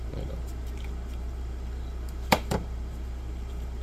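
Two sharp plastic clicks about a quarter second apart, a little over halfway through, as the handheld radios' battery packs are handled and unclipped, over a steady low hum.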